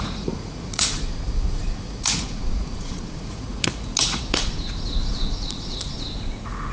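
Dry sticks snapping as they are broken by hand for a campfire: five sharp cracks, the last three close together about halfway through.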